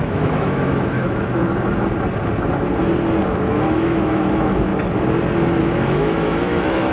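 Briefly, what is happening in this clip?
A dirt Super Late Model race car's V8 engine at racing speed, heard from inside the cockpit.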